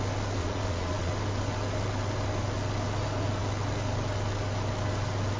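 A steady low hum with an even hiss over it, unchanging throughout.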